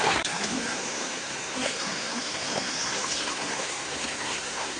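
Shallow forest stream running and trickling steadily.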